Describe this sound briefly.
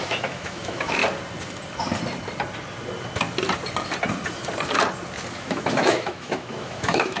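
Heat-transfer printing machine for silicone sealant cartridges running: irregular clicks and clacks of cartridges and machine parts over a steady mechanical noise.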